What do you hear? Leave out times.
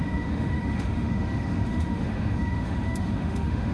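Steady low roar of an airliner cabin in flight.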